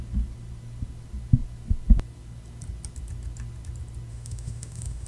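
Typing on a computer keyboard: faint, quick key clicks from about halfway through, over a steady low hum. A few low thumps come in the first half.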